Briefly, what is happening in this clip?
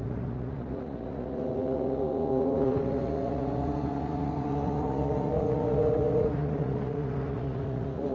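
Triumph Street Triple RS 765's three-cylinder engine through an SC Project S1 exhaust, heard from the rider's seat.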